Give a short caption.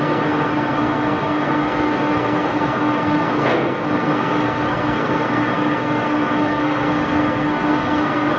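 Kingston HR6000 heavy-duty engine lathe running under power on its 20-horsepower main drive, a steady whine of several even tones from the gear train over a mechanical hum.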